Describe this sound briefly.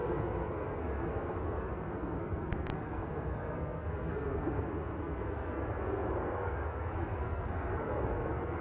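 Jet airliner arriving to land.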